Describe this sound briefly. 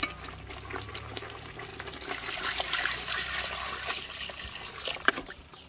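Metal ladle stirring a thick curry in a large metal pot, with many irregular clicks and knocks of the ladle against the pot.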